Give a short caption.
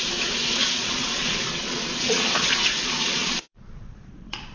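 Bathroom sink faucet running, its water splashing over cupped hands during face washing.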